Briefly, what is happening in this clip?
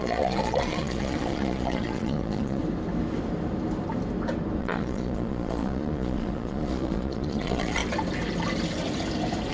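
Water-glycol mix poured steadily from a pail through a funnel into a heat pump's loop reservoir, a continuous rush of liquid. A few short knocks are heard.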